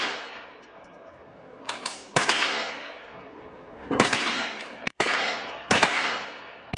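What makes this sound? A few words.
rifle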